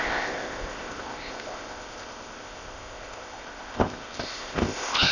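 Steady wash of sea and wind, with a bird giving a few short chirps near the end, the last one sliding up and back down in pitch.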